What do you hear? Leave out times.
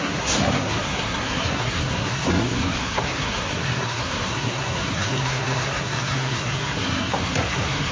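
Peterbilt 320 garbage truck's diesel engine running at a low, steady idle while the truck creeps along the curb.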